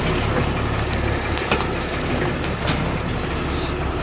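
Cummins diesel engine of a forestry bucket truck running at a steady low drone while it powers the hydraulics raising the chipper dump body. Two light clicks come in the middle.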